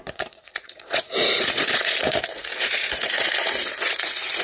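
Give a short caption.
Clear plastic shrink wrap being torn and peeled off a DVD case.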